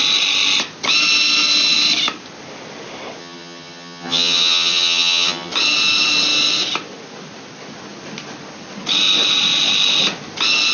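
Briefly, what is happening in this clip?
Autofocus motor of a Tamron 70–300 mm macro zoom lens on a Nikon D40 whirring as it drives the focus.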